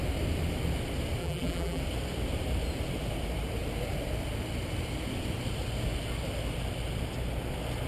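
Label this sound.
vehicles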